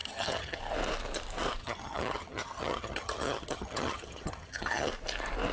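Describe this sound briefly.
Ice chips coated in milk powder being bitten and chewed, a fast, irregular run of loud crisp crunches that goes on throughout, picked up close by a lapel microphone.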